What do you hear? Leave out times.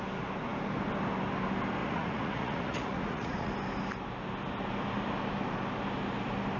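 Heavy diesel machinery running steadily: a loader-mounted snowblower casting snow, with dump trucks. A constant low hum under a dense wash of engine and road noise, with a few short clicks.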